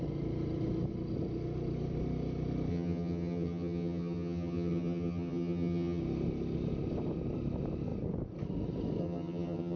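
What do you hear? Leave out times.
Small motorcycle engine running steadily under way, with road and air noise, its note shifting a little as the bike rides.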